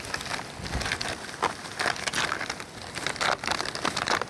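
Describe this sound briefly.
Plastic and foil chocolate-bar wrappers crinkling and rustling as they are torn open and unwrapped by hand, with a few sharper clicks.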